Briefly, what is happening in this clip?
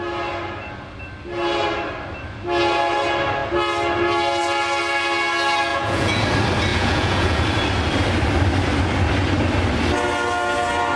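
Freight locomotives' Nathan K3LA air horn sounding a series of blasts for a grade crossing.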